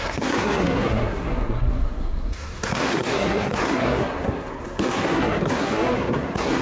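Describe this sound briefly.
Funke Corolla Variations 30 mm firework battery firing.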